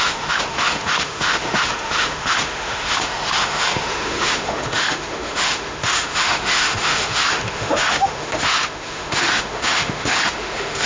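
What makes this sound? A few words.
wood scraping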